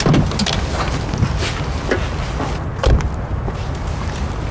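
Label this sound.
car door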